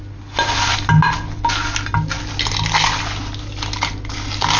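Crisp dry-roasted red chillies tipped into a stainless-steel mixer-grinder jar, rattling and clinking against the metal in a string of clattery strokes that start about half a second in.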